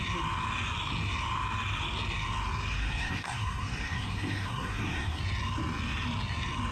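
Small electric motor of a miniature toy cement mixer running steadily, whirring as it turns the plastic drum with toy vegetables tumbling inside. A single sharp click a little under three and a half seconds in.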